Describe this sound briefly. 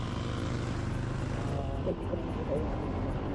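Steady wind rush and engine noise from a moving motorcycle, heard from a camera mounted on the bike.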